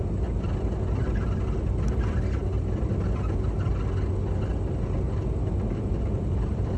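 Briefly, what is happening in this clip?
Semi truck driving at a steady highway speed: an even low engine drone mixed with tyre and road noise.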